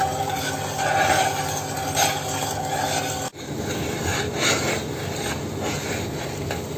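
A long metal spoon stirring and scraping around a stainless steel pot of vinegar pickling brine, over a steady hum. After a sudden cut a little before halfway, the brine is bubbling at a boil with the spoon in it.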